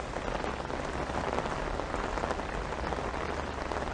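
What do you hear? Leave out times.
Steady rain falling, a dense run of close drop impacts without a break, over a low rumble.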